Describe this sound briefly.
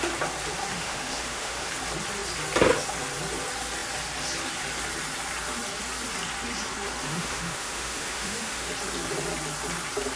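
Kitchen faucet running as hands are washed under it.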